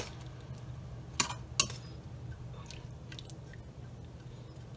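Metal spatula knocking lightly against a stainless-steel pot as fish pieces are turned in a simmering curry sauce: a few sharp clicks, two close together about one and a half seconds in, then fainter ones, over a low steady hum.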